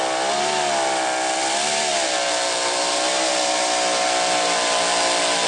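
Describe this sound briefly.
Modified pulling tractor's open-exhaust racing engine running flat out under load, loud and steady, its pitch dipping and swelling briefly a couple of times as it pulls.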